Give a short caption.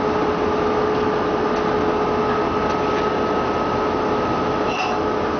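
Diesel locomotive running at rest, heard inside its cab as a steady noise with a constant two-tone hum.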